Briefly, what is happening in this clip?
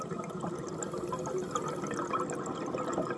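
Scuba regulator breathing heard underwater.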